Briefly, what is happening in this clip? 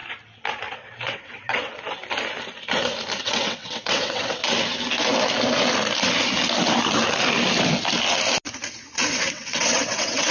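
Inline skate wheels rolling on rough asphalt.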